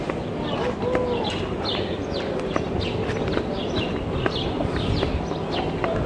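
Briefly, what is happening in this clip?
Small birds chirping over and over, with footsteps on pavement.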